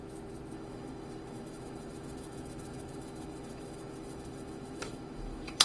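Ground venison frying in a skillet, with a steady hum and a faint fine crackle. Near the end come two sharp knocks, the second much louder.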